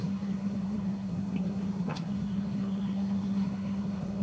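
Steady low hum of a running engine, with faint bird chirps and one sharp click about two seconds in.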